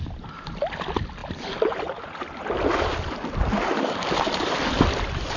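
Water splashing and sloshing as a retriever swims back through flooded marsh grass carrying a duck, with scattered small splashes that thicken into steadier sloshing about halfway through. A low rumble of wind on the microphone sits underneath.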